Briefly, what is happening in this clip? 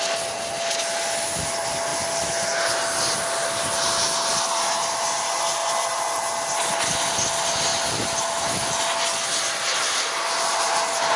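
Handheld XPOWER electric blower running steadily, blowing air over the FPV drone's motors to clear and dry them after washing, with a steady whoosh and a constant fan whine.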